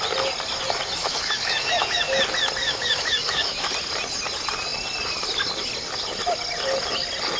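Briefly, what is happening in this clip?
Forest ambience: several birds calling and singing.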